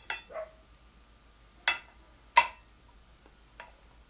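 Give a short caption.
Metal tin and its lid clinking and knocking together as the lid is lifted off and set back on, closing up the tuna-can stove after its flame has been smothered. About eight short, ringing clinks.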